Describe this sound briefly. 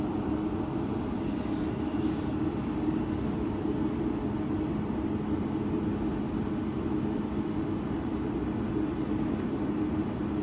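Cabin noise of a Boeing 737-9 MAX with its CFM LEAP-1B engines running: a steady low hum over a constant rumble, heard from inside the cabin.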